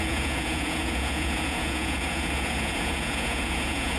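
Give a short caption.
Piper Cub's engine and propeller running steadily in cruise flight, a constant low drone with a heavy rush of propeller wash and wind over the outside-mounted microphone.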